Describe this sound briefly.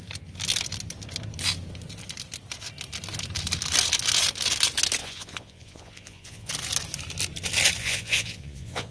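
A small plastic bag crinkling in irregular bursts as coriander seeds are shaken out of it, the seeds pattering onto a concrete floor.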